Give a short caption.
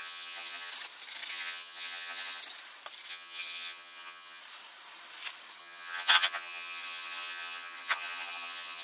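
Wire wool rubbed in quick scratchy strokes over a hammered aluminium sheet, scouring black spray paint off the raised dimples.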